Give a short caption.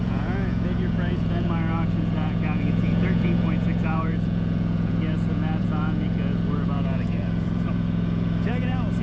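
John Deere X380 riding mower's V-twin engine being started.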